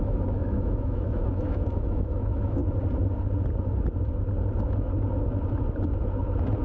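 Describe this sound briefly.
Steady wind rush and road rumble from a road bike riding at speed, heaviest in the low end, with scattered faint clicks.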